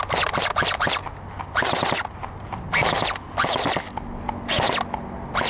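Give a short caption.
Airsoft guns firing in rapid short bursts of sharp clicking shots.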